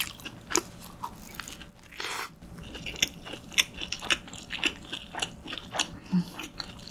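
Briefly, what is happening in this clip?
Close-miked eating of a small hamburger on a soft dinner-roll bun: a dense, irregular run of wet mouth clicks and smacks as it is bitten and chewed.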